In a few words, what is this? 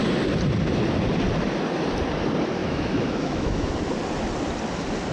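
ocean surf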